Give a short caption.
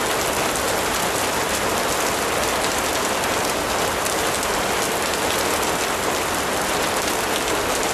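Steady rain falling, an even hiss of drops on surfaces.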